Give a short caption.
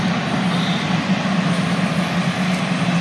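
CSX freight train of enclosed autorack cars rolling past, a steady noise of wheels on the rails.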